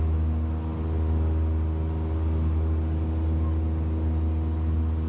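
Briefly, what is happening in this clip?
Cessna 172's piston engine and propeller running steadily at full takeoff power, heard inside the cabin during the takeoff roll and climb-out.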